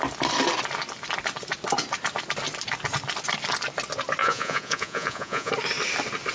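Metal ladle scraping and clinking against a metal cooking pot as its contents are stirred: a quick run of scrapes at first, thinning out after about a second, with one sharper metal clink a little past halfway.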